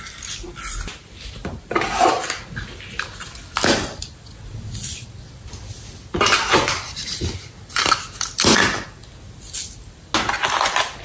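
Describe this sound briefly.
Sparse clicks and handling noises from a small plastic container.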